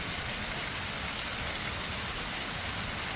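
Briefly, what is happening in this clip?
Steady rushing noise of running water, even and unbroken, with no distinct splashes standing out.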